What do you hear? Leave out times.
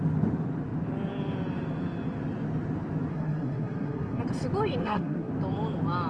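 Steady road and engine noise heard inside the cabin of a moving car.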